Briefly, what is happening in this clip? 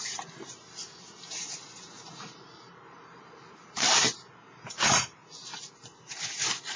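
Cardboard shipping box being cut open with scissors and handled: scraping, snipping and cardboard rustling.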